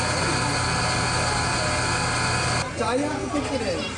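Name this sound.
hum and voices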